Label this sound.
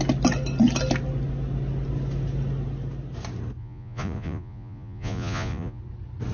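kitchen utensils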